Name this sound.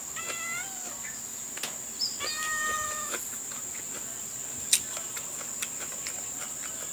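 cat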